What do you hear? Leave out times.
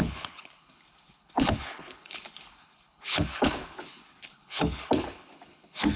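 Axe chopping into a felled log.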